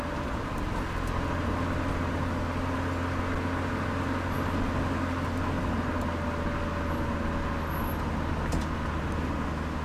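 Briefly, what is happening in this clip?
Toyota 86's flat-four engine running under changing revs while driving.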